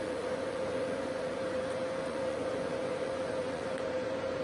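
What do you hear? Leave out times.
TIG welding on a steel exhaust pipe, heard as an even hiss with a constant mid-pitched hum, steady and unchanging throughout.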